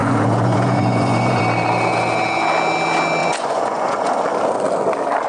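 Skateboard wheels rolling over a concrete path, a steady rough rumble. A sustained low tone lies under it and stops abruptly about three seconds in.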